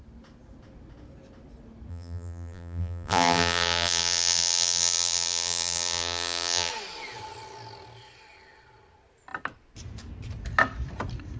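Kobalt miter saw cutting a 2x4 to length: the motor starts suddenly about three seconds in, runs through the wood for about three seconds, then winds down with falling pitch. A few knocks near the end.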